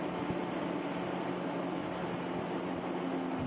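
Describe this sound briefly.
Boat travel lift's engine and hydraulics running steadily while lowering a sailboat in its slings into the water.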